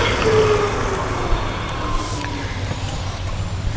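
Golf cart driving off along a paved cart path, its faint motor whine sliding slightly lower in pitch and fading as it moves away, over a steady low hum.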